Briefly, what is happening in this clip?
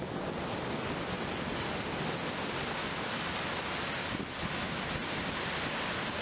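Storm wind and heavy rain, with the wind buffeting the microphone.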